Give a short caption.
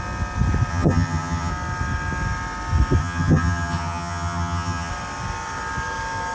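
City bus standing at a stop with its engine and auxiliary equipment running, giving a steady hum with several fixed tones.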